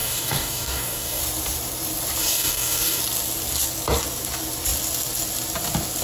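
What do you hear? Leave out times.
Sliced potatoes sizzling in hot oil in a nonstick frying pan, late in frying as they turn crisp and brown, while tongs stir and turn them, scraping and knocking against the pan several times.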